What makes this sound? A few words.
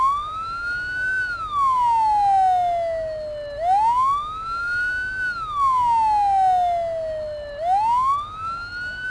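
ambulance siren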